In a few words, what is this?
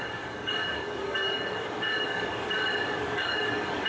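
passenger train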